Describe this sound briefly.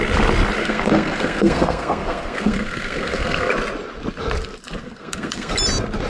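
Mountain bike rolling.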